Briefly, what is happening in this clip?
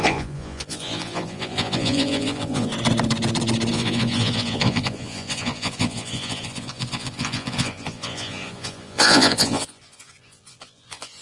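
Plastic sleeve and card handled with clicks.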